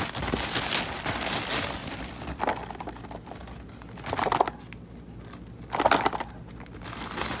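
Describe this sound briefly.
Crumpled kraft wrapping paper rustling and crinkling as hands dig through it, in irregular surges with sharp crackles.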